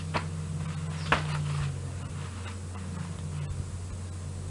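Steady low electrical or fan-like room hum with a few faint clicks and taps, the clearest about a second in.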